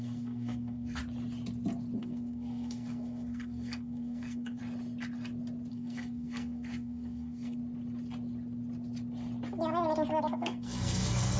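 Repeated short scratchy strokes of a small hand brush through a wet Yorkshire terrier's fur. Near the end a kitchen faucet comes on, and water runs into a stainless steel sink and over the dog.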